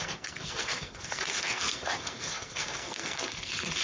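Bible pages being leafed through by hand: a series of faint paper rustles.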